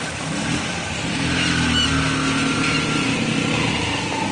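A small motor-vehicle engine running steadily through floodwater, over a hiss of water. The engine rises a little partway through.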